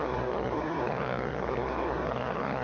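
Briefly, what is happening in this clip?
Paramotor engine and propeller droning steadily in flight.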